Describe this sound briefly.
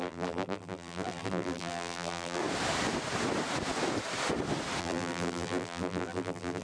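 Strong storm wind gusting past and buffeting the microphone: a continuous rushing noise that swells and dips with the gusts.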